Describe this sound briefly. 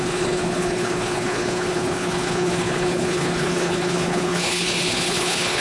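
Seoul Subway Line 5 train heard from inside the car while running between stations.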